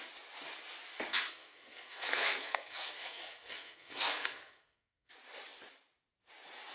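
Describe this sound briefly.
Footsteps on wooden floors and rustling handling noise from a handheld phone, in irregular bursts with a few sharper knocks and short quiet gaps.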